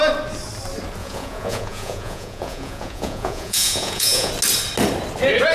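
Steel training longswords clashing four times in quick succession during a sparring exchange, each strike a sharp clang with a brief metallic ring, the last one heavier.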